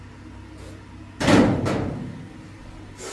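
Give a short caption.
Four sharp knocks.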